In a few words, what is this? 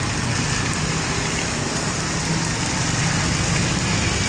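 frying pan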